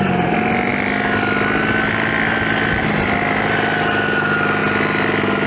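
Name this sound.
dirt bike engine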